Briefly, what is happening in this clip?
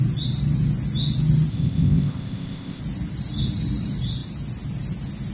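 Steady high-pitched drone of insects, with runs of short, quick chirps coming and going over it.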